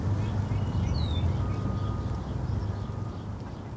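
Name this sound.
bird ambience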